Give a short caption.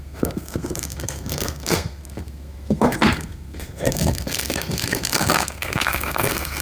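Cellophane wrap on a cigar box being slit with a utility knife, heard as scattered sharp scratches and crackles.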